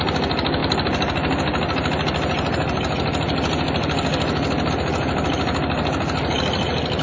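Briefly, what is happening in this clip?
Engine of a long wooden river boat running steadily under way, a constant low drone.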